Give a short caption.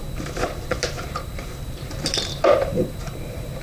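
Padded paper envelope crinkling and rustling as it is handled and opened, in many short scattered crackles.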